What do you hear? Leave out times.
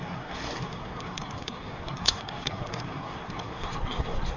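Steel choker chains clinking and rattling in short spells as they are wrapped around logs, over the steady running of a Zetor Proxima 90 forestry tractor's diesel engine.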